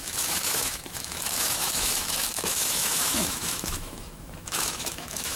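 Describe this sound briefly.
Rustling and crinkling as a zippered speaker carry case is handled and taken out of its bag.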